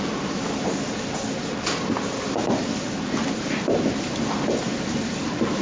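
Dry-erase marker writing on a whiteboard: a string of short scratchy strokes and ticks, with a sharper tap about two and a half seconds in.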